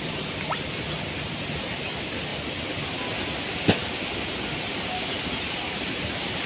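Steady rushing noise of the flowing river, even in level, with one sharp click about four seconds in; the sound cuts off abruptly to silence near the end.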